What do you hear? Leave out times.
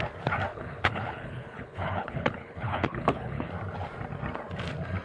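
Two brown bears growling and grunting as they wrestle, with rough rustling and many sharp clicks and knocks throughout.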